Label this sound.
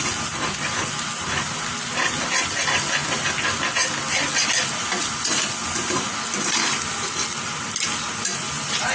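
frying food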